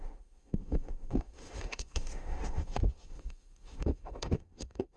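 A Shiba Inu chewing on a GoPro Hero4 Session camera as it records: irregular clicks and knocks of teeth on the camera housing, with bumps and rustling as the camera is mouthed and jostled. The sound cuts off suddenly near the end.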